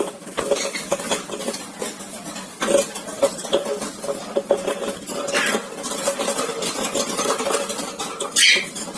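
Cockatiels moving about a cage: claws scratching and tapping on wooden perches and wire, with small clicks throughout and one short, loud burst about eight seconds in.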